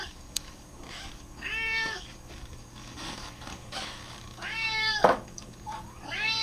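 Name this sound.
cat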